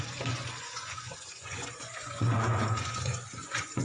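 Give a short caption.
Tap water running into a stainless steel bowl of chopped papaya flowers in a sink, with hands swishing and rubbing the flowers in the water.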